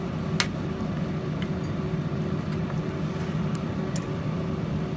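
A metal spoon mixing sliced meat in its marinade in a container, giving a few light clinks, over a steady low rumble.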